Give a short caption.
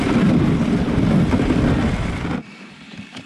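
Dog sled running over a packed snow trail: a steady low rushing noise mixed with wind on the microphone.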